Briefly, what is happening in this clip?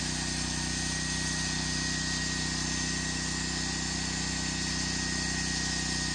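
Norwood portable band sawmill at work.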